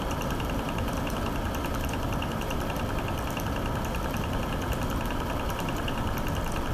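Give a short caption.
9.5mm cine projector running, a steady mechanical clatter with a fast even ticking from the film mechanism.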